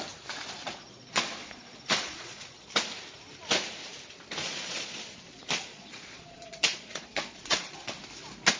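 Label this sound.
palm fronds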